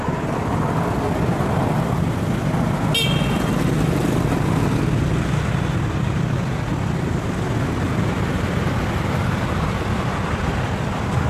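Steady low rumble of road traffic with motorbikes going past, and one brief high-pitched toot about three seconds in.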